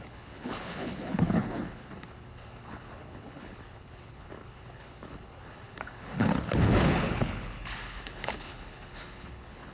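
Hinged bench seat lid with under-seat plastic storage being handled: a soft thump about one and a half seconds in as it is lifted, then a loud, sharp thud about six and a half seconds in as it drops shut.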